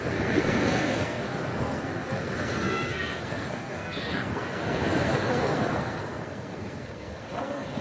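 Small sea waves washing on a shallow beach, the noise swelling and ebbing every few seconds, with wind on the microphone. Short distant voices rise over it a few times.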